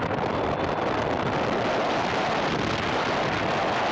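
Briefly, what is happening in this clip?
Loud, steady wind rush buffeting the microphone of a phone carried on a moving motorcycle, with the motorcycle's engine running underneath.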